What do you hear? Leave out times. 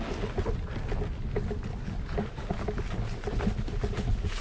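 Gravel bike rolling over a rough, stony track: tyres crunching and the bike rattling in a dense run of small knocks, with a steady low rumble of wind on the action-camera microphone.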